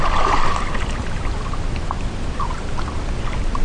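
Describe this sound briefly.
Water splashing and sloshing right at the camera at the surface.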